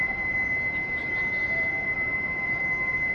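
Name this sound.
warning buzzer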